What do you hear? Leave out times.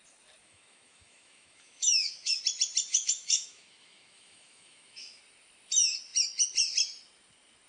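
Woodpecker calling.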